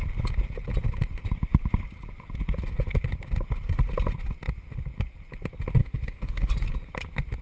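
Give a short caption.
Downhill mountain bike with a dual-crown fork rolling fast over a loose gravel track: a constant rumble and clatter of tyres on stones, the bike rattling over the bumps.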